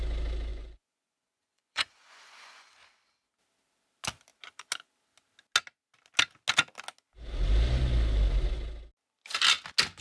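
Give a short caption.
Lego Technic bricks clicking and clattering as they are handled and pressed into place, in short sharp clicks.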